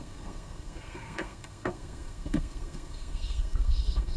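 Two sharp clicks about half a second apart as a portable LG CD boombox is handled, then a faint low rumble that swells near the end.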